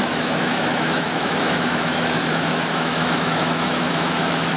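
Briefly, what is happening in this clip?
A Cessna 172SP's four-cylinder Lycoming engine and propeller running steadily in cruise flight, heard inside the cabin as a constant low drone over an even rush of air and engine noise.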